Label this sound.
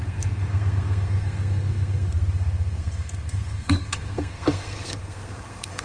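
rotary tool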